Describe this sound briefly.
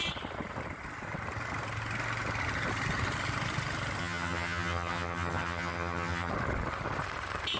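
Busy street ambience: many people's voices mixing into a steady chatter.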